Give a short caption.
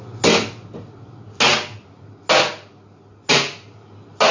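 A long wooden rod knocking on a hard surface.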